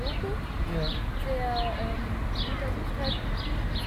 Lohmühlenstr. - Ufer / river bank
lohmühlenstr., riverside, landwehrkanal and teltowkanal meet here. former berlin wall area. warm summer sunday evening, steps, people talking. (binaural recording, use headphones)
Berlin, Germany